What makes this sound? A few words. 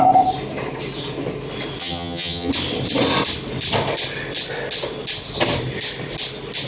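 tapping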